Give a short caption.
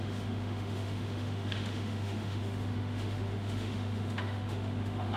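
Steady low machine hum of kitchen equipment, with a few faint light clicks from metal tweezers handling the garnish.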